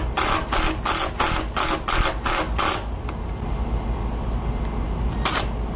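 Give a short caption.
Milwaukee cordless impact driver driving screws through a stainless transducer mounting bracket into a fiberglass boat transom.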